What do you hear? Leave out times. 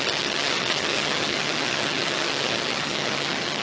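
Steady rush of white water from Sol Duc Falls and the Sol Duc River pouring over rocks.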